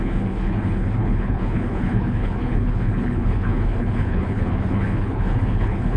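JCB Fastrac 8310 tractor's six-cylinder diesel engine running steadily at road speed, heard from inside the cab with the drivetrain and tyre noise of driving on tarmac.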